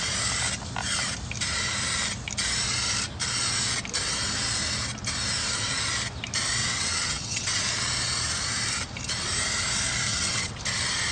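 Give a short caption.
Aerosol spray paint can hissing as paint is sprayed onto a wheel rim, in hisses broken by many short pauses as the nozzle is let go and pressed again.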